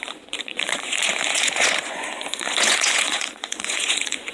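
Plastic wrapping crinkling and rustling in uneven bursts as it is handled and pulled open by hand to unwrap a book.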